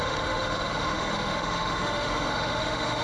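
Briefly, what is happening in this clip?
Motorcycle engine running steadily, its pitch rising and falling slightly, as the bike is ridden over a gravel track.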